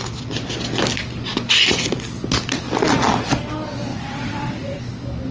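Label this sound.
paper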